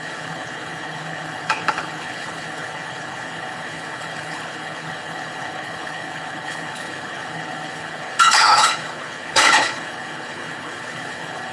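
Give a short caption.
Dishes clinking as the coffee is dished out: a few light clicks early.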